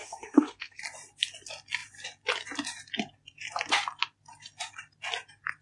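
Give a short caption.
Thick slime being stirred with a spoon in a glass baking dish, giving irregular wet crackling, popping and squelching.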